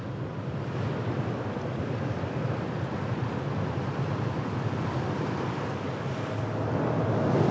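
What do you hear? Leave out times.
Surf breaking and washing on rock breakwaters, with wind on the microphone and a low steady hum underneath.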